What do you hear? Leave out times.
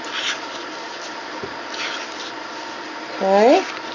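Steady hum of an air purifier's fan running.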